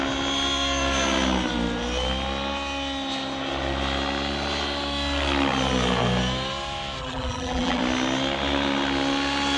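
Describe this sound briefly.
An RC helicopter's OS 91HZ-R two-stroke nitro glow engine running at speed in flight, with the whoosh of its rotor blades. The engine note rises and falls over and over as the helicopter manoeuvres.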